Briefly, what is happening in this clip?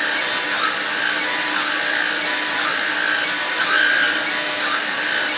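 CNC Taig mini lathe making a slow parting cut in brass: a steady machine whine and hum from the running spindle and feed.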